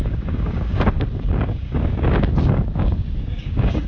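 Strong wind buffeting the microphone, a dense, loud low rumble, with a few short knocks about a second in and again past the middle.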